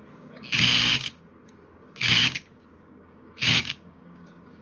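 Lionel 3472 milk car's unloading mechanism buzzing in four short bursts of about half a second each, as the control button is pressed and the figure inside kicks a milk can out onto the platform.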